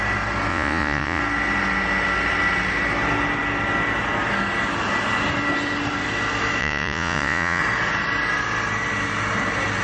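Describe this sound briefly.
Lamborghini Sián's V12 engine running at idle, a steady deep rumble with small shifts in pitch.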